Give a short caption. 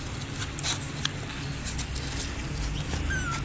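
Young kittens mewing a few times with short, high cries that fall in pitch, and small claws scratching and tapping on the cardboard floor of a box, over a low steady rumble.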